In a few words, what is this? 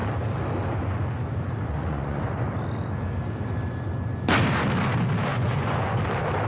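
howitzer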